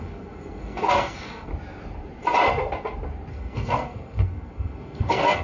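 A set of seated strict presses with a loaded multi-grip bar: a short, noisy burst comes with each rep, about every one and a half seconds, five times. There is a sharp click about four seconds in.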